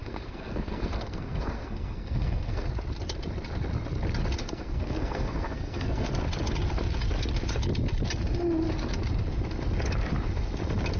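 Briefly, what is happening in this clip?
Downhill mountain bike riding fast over a rocky dirt trail: steady wind rumble on the body-worn action camera's microphone, with tyres crunching on gravel and the bike rattling over bumps.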